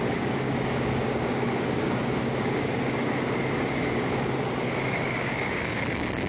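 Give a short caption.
Antique biplane's engine and propeller droning steadily in cruise flight, heard from the open cockpit with a heavy rush of air over the microphone.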